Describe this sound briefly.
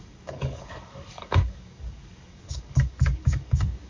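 Apple Magic Keyboard case for an 11-inch iPad Pro being handled, with soft rubbing and brushing against the case.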